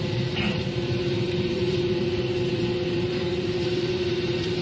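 Steady drone inside a jet airliner's cabin, engines running with a constant hum over a low rumble, as the plane moves on the ground before takeoff.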